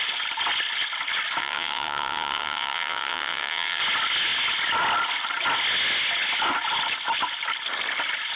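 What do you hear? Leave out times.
Sea water rushing and splashing along a sea kayak's hull and deck in a choppy sea, a loud continuous wash that swells and eases with the waves.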